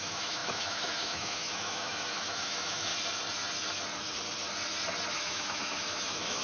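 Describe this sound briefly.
Ingco wet-and-dry vacuum cleaner running steadily, its hose nozzle sucking dirt off a car's bare metal floor pan: an even, unbroken hiss of rushing air.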